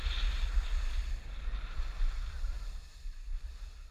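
Gusty wind buffeting the microphone of a camera carried by a downhill skier, with the hiss of skis sliding over snow that eases off about halfway through.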